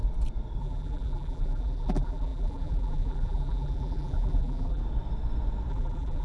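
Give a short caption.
Car driving at steady speed, heard from inside the cabin: a steady low rumble of engine and tyre noise.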